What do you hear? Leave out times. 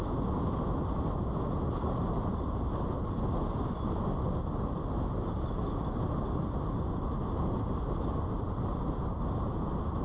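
Steady road noise from a car driving at city speed: tyres on asphalt with wind, an even sound that does not change.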